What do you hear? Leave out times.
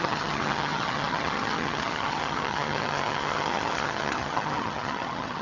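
Lionel model train of an NW-2 switcher, freight cars and caboose rolling steadily along its track, heard from on board: a continuous rattling rumble of wheels on rails, with a few sharp clicks.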